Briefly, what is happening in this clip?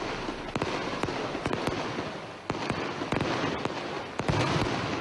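Aerial firework shells bursting overhead: a rapid, irregular series of sharp bangs over a continuous crackle of burning stars.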